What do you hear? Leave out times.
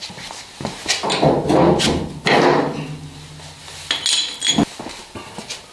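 Metal clinks, knocks and scraping as small tabs are taken off a bare Early Bronco door and the loose door is handled.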